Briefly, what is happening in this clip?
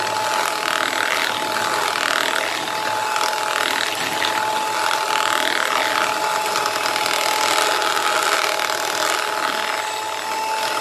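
Electric hand mixer running steadily, its twin metal beaters whisking ghee and milk in a plastic bowl, with a constant motor whine and quick clicks of the beaters against the bowl.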